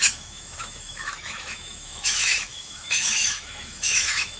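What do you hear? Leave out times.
Five quick clicks from handling a wide-angle add-on lens.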